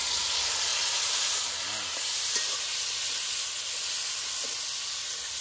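Boiled ackee tipped into a hot pot of fried pigeon and seasoning, setting off a loud, steady sizzle and hiss of steam that starts suddenly.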